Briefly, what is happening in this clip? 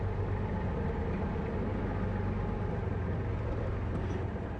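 IMT tractor's diesel engine running steadily as the tractor drives, heard from inside the cab.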